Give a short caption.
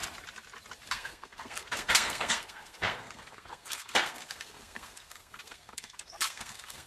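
Domestic hens feeding in a coop, with irregular sharp pecking clicks and rustling and some chicken vocalising. The loudest clicks come about a third, half and nearly the whole way through.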